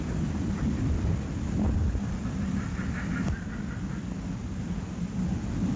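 Loud, uneven low rumble of wind buffeting the microphone.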